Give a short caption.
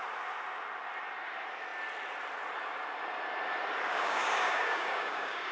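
Airbus A319 jet airliner on approach and landing.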